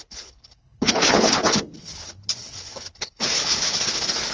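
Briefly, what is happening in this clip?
Hammer-and-dolly work on the welded steel roof panel of a 1932 Chevy coupe: bursts of rapid, sharp metal taps with short pauses, planishing the weld seam to bring the highs and lows level.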